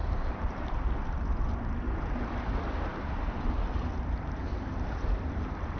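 Wind buffeting the microphone in a steady rumble, over the wash of sea water at the shore.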